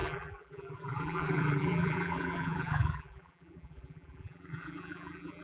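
An engine running nearby, loudest from about one to three seconds in, then dropping away abruptly, with a fainter murmur of sound after.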